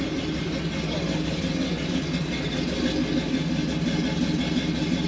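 Early-1950s Ford F-series pickup's engine running steadily at low revs.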